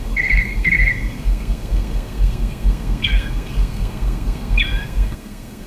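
Birds chirping in a rural ambience: a quick trill about half a second in, then two short calls a second and a half apart, over a low rumble that cuts off near the end.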